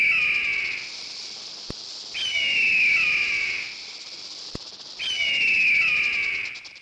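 A bird of prey screaming three times, about three seconds apart: each call is a harsh, high scream that slides down in pitch over about a second and a half.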